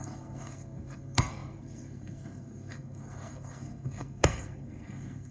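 Hands kneading potato bread dough on a countertop: soft pressing and rubbing, with two sharp knocks about three seconds apart.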